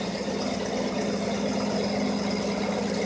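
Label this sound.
railcar mover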